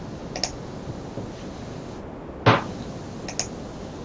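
A few faint computer mouse clicks in a quiet room: a light pair about half a second in, one sharper click a little before three seconds, and two more soon after.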